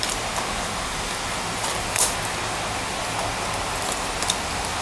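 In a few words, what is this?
playing cards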